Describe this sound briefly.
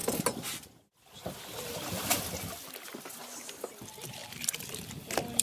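Sound of a boat out on the open sea, made of short clips joined by abrupt cuts.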